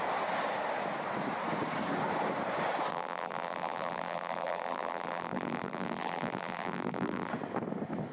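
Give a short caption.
Container freight train running through at speed.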